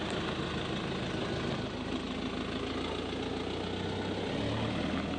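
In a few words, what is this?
engine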